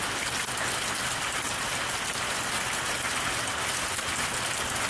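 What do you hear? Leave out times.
Steady rain falling on a wet road, an even hiss with many small drop ticks and an occasional louder drip.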